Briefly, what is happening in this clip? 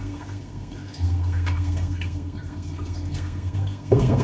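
Water being poured into a large metal cooking pot of chicken pieces, splashing and dripping, over a steady low hum.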